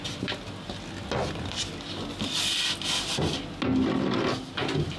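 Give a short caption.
Plywood boards scraping and rubbing against the wooden sides of a box as they are worked into place, with many short knocks and clicks of wood on wood.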